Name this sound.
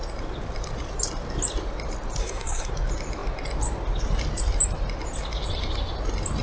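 songbird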